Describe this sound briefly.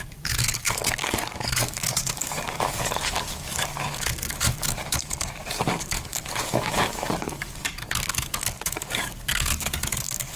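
Dry soap being cut with a snap-off utility knife blade: a dense, crisp crackling and scraping as the blade shaves and breaks off brittle flakes and chunks.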